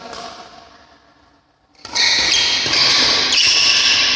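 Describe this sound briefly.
Badminton doubles rally in a reverberant hall: rackets smack the shuttlecock with sharp cracks, and shoes squeak on the court floor.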